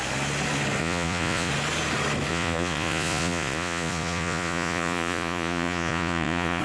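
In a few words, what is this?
car engine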